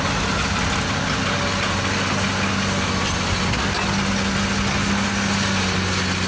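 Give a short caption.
Diesel engines of a Komatsu PC210 excavator and a farm tractor running steadily with a deep drone.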